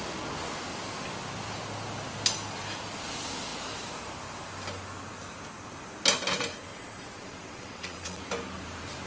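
Metal spatula and iron griddle knocking and clattering as a pancake is lifted off the pan: a few sharp knocks, the loudest about six seconds in, over a steady low hum.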